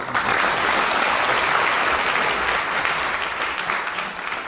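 Audience applauding, coming in just after the start and dying away near the end.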